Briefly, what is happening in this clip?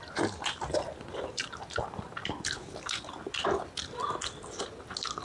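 Close-miked eating sounds of two people eating rice and palak paneer by hand: chewing and biting with many short mouth clicks, and a few longer squelching smears from fingers mixing rice and curry on steel plates.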